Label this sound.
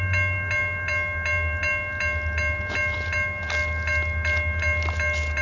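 crossing bell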